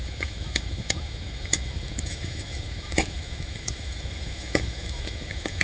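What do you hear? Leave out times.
Small wood campfire crackling, with scattered sharp pops from the burning sticks.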